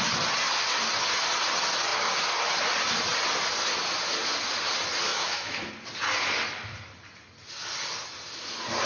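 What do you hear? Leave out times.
A hand float rubbing over a fresh coat of Fassa Bortolo fine finishing plaster on a wall as it is floated to a finish.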